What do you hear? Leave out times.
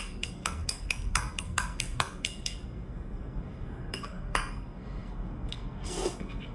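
A metal fork clinking and scraping against a glass bowl while noodles and pea sprouts are stirred together.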